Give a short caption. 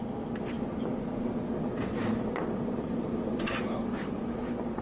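Candy batch roller running with a steady hum as a rope of hard candy is drawn out of it. Scattered light clicks and taps from the candy and gloved hands being handled at the machine.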